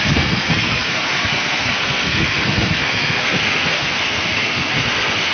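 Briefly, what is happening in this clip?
Steady rushing of Tinuy-an Falls, a wide tiered waterfall, as a constant even wash of water noise.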